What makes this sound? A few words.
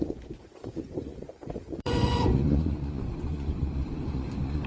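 boat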